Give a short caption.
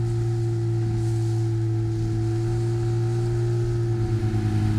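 Outboard motor of an inflatable boat running steadily at speed.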